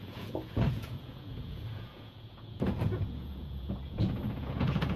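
Low steady hum of a sailboat under way, with several sharp knocks and bumps, one about a second in and more from about three seconds in.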